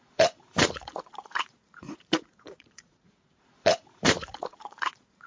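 A person's voice making short, sudden non-speech noises in a sequence that repeats about every three and a half seconds.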